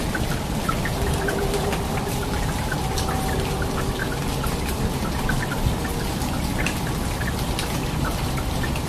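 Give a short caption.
Steady rain falling on rainforest foliage, with many individual drops striking close by.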